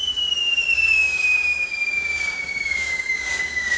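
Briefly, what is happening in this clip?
Whistling firework on a pyrotechnic castle tower.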